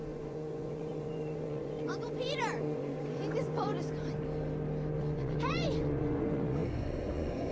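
Boat engine running with a steady, even hum. About six and a half seconds in it gives way to a muffled underwater rumble.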